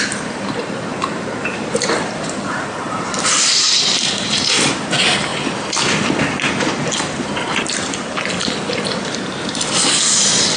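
Biting and chewing a garlic-soy fried chicken drumstick close to the microphone: wet chewing and small clicks, with two louder crisp bites about three and a half seconds in and again about nine and a half seconds in.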